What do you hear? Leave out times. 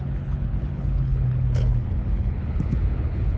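Car interior road noise while driving on a snow-covered road.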